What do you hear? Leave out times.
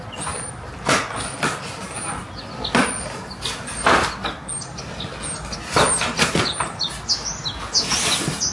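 Fabric cover being pulled off a child's plastic car seat: rustling and flapping of the fabric, with several sharp plastic clicks and snaps as clips and straps come free.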